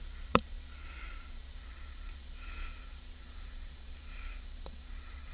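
Two computer mouse clicks, a sharp one under half a second in and a fainter one about four and a half seconds in, over a steady low hum.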